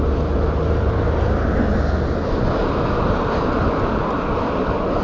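Steady low rumble of wind and road noise, as heard while riding, with a faint steady whine in the first half.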